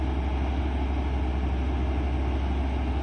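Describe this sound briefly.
Truck-mounted borewell drilling rig running: its diesel engine and air compressor hold a steady, deep drone with no change in pace.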